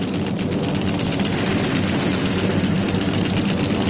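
Heavy bomber's piston engines droning steadily with a fast, even beat.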